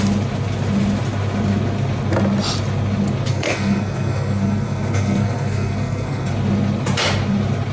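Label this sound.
machine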